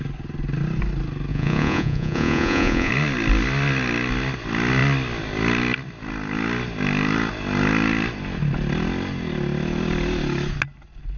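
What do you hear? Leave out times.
Honda CRF450R's four-stroke single-cylinder engine revving up and down under load as the dirt bike climbs a loose gravel hill, heard from the rider's helmet.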